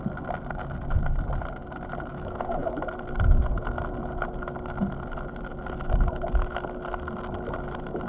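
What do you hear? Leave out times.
Muffled underwater sound heard through a submerged GoPro housing: a steady machine hum with scattered low thuds.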